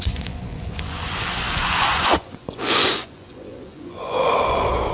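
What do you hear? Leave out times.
Mostly quiet.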